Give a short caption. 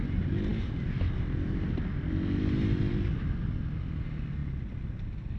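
2017 KTM 450 EXC-F Six Days dirt bike's single-cylinder four-stroke engine running while being ridden, its pitch rising and falling over and over as the throttle opens and closes.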